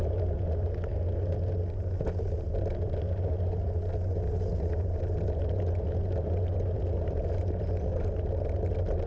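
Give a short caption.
Steady rumble of a gravel bike rolling over a dirt and grass trail, picked up through a GoPro mounted on the handlebar stem cap, so the tyre and trail vibration comes through strongly.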